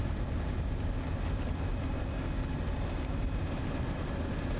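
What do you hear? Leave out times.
Single-engine light aircraft's piston engine and propeller running steadily, heard from inside the cockpit while the plane taxis on grass.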